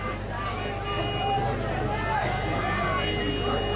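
Indistinct voices of people talking near the microphone, over a steady low hum.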